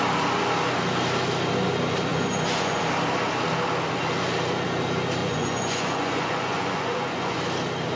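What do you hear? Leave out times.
Recorded sound of a Matisa track tamping machine's diesel engine running steadily, played through the loudspeaker of a model of the machine as it moves.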